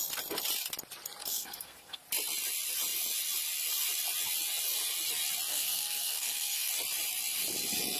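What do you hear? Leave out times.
Spinning reel's drag ratcheting as a hooked fish pulls line off.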